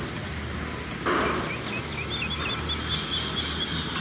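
Outdoor ambience with small birds chirping: a run of short, high, repeated chirps starts about two seconds in. A brief rush of noise comes just over a second in.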